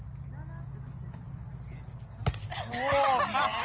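A volleyball hit hard about two and a half seconds in, followed a moment later by a softer thud, then players shouting and exclaiming. A steady low rumble runs underneath.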